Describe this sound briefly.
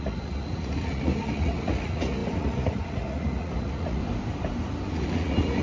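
Caltrain Stadler KISS electric multiple unit rolling by, a steady low rumble with wheels clicking over the rail joints.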